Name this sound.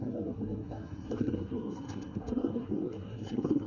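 pigeon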